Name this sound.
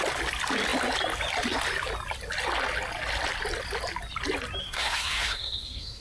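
wading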